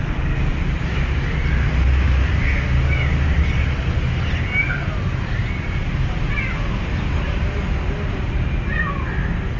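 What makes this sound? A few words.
cat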